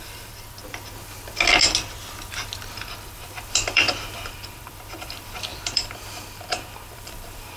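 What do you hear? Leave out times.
Irregular clicks, taps and knocks of hard plastic and metal parts being handled and pressed together by hand as a kerosene forced-air heater's motor end cover is fitted back onto its housing. A few sharper knocks stand out.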